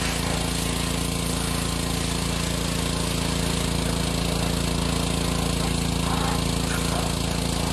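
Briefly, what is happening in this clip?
Pressure washer running steadily, its motor droning under the hiss of the high-pressure water jet spraying the mower.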